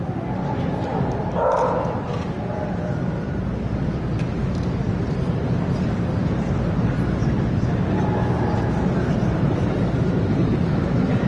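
A dog barks once, short and sharp, about one and a half seconds in, over the steady murmur of an arena audience.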